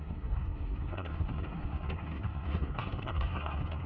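Automatic car wash spraying soapy water and running its brushes over the car, heard from inside the cabin: a steady low rumble under a dense, rain-like patter of water on the glass and body.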